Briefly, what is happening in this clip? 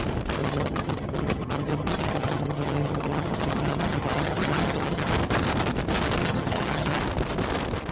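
Wind buffeting the microphone and the steady roar of a steel roller coaster train running along its track at speed, heard from the back seat of Goliath.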